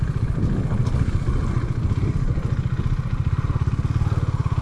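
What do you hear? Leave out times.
KTM 390 Duke's single-cylinder engine running at low revs with a steady, even low pulse as the motorcycle slows to a crawl.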